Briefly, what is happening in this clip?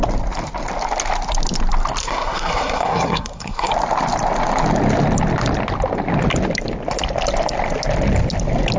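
Slime being squished and kneaded: a continuous, irregular wet squelching with many small pops and clicks.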